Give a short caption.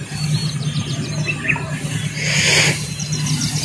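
Small birds chirping in quick clusters of short sliding calls, several times, over a low steady hum.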